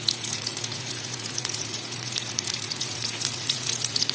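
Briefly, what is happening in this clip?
Chicken breast frying in oil in a skillet: a steady sizzle full of small crackles and spatters, over a steady low hum.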